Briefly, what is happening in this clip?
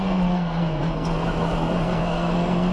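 Inside the cockpit of a small-capacity Group A (A6 class, up to 1.6-litre) rally car at full stage pace: the engine is held at high revs, and its pitch drops and climbs back several times as the driver shifts gear and lifts for corners.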